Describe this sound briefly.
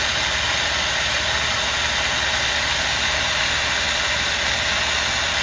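Steady hiss with a low rumble from the gas flame that heats a flute maker's burning rod, running evenly without a break.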